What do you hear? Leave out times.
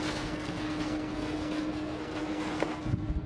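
Boeing 767 freighter's twin jet engines running at taxi power: a steady hum with a constant tone over a broad rush of engine noise.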